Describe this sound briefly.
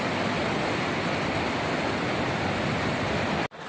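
Floodwater rushing and churning across a road: a loud, steady rush of turbulent water.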